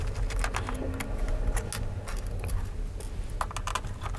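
Irregular light clicks and ticks of a small screwdriver working screws out of a laptop's metal bottom cover.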